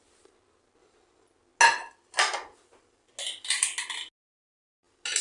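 Steel mixer-grinder jar and its plastic lid being handled and set in place: a run of short knocks and clatters, five in all, with quiet between them.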